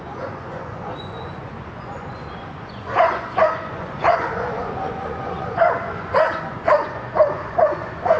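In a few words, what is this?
dog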